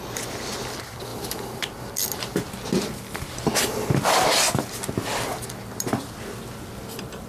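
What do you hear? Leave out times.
Small metal hand tools clinking and rattling at intervals: a socket wrench with small universal-joint adapters being fitted and worked on a motorcycle's radiator mounting bolts.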